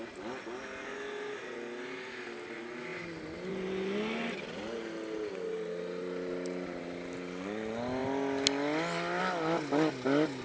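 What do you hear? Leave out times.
Snowmobile engine revving under throttle, its pitch stepping up and down as the rider works it on a steep snow slope.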